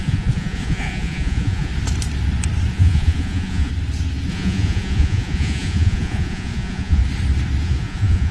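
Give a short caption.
Street traffic.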